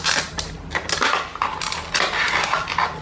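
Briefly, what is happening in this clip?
Clear plastic blister pack being bent, crinkled and pried open by hand: irregular crackling and snapping of stiff plastic.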